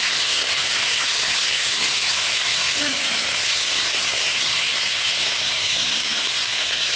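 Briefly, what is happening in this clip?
Marinated rui (rohu) fish pieces frying in hot oil in a frying pan: a steady, loud sizzle throughout.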